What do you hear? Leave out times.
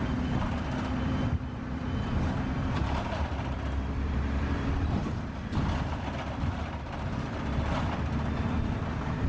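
Cummins ISC diesel engine and Voith automatic transmission of a 2002 Gillig Advantage transit bus, heard from inside while the bus is under way.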